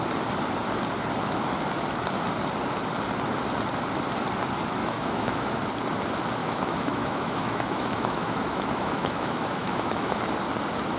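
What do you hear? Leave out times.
Steady, even hiss of ambient noise with no distinct events.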